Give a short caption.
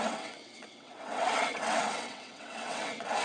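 HP 7044A X-Y recorder plotting continuously.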